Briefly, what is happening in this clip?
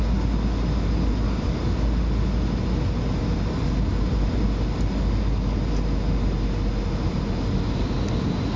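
Steady airliner cabin noise on the landing approach: a low engine and airflow rumble with a faint steady whine.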